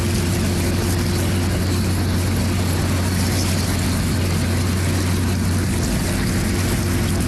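A boat engine running steadily, an even low drone with a constant hum.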